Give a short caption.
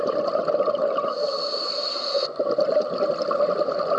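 Underwater sound picked up through an action camera's housing during a scuba dive: a steady muffled hum and wash.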